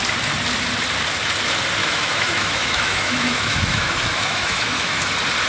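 Steady summer rain falling on gardens and roofs: an even hiss flecked with the patter of individual drops. A brief low bump sounds about three and a half seconds in.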